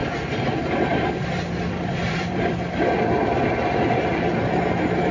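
Brazing torch flame rushing steadily as it heats a refrigerant pipe joint to free an air-conditioner compressor, with a steady low hum underneath.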